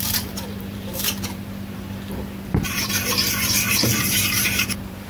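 Kitchen scissors snip chives a few times, then a sharp clink a little before halfway. For the last couple of seconds a fork beats eggs briskly against the side of a ceramic bowl, a fast scratchy rattle.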